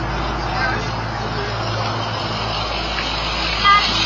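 Street audio picked up by a doorbell security camera: a steady hum of traffic noise with faint voices of people walking past, and a voice starting near the end.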